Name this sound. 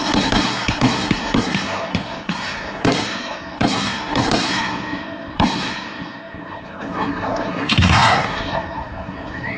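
fireworks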